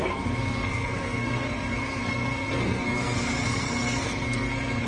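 Precision Matthews metal lathe starting suddenly and running steadily with a high whine from its drive, while a carbide threading insert takes a light single-point pass on a 32-threads-per-inch acme lead screw.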